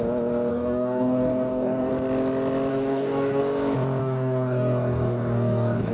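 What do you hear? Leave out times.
Yamaha MT-09's three-cylinder engine through a Yoshimura R55 slip-on exhaust, on the move: steady cruising revs with a few sudden changes in pitch.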